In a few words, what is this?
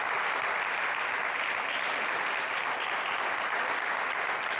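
applause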